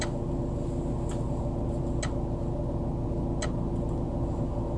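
Steady low hum in a stationary Nissan Qashqai's cabin, with a few short sharp clicks roughly a second apart and two more near the end.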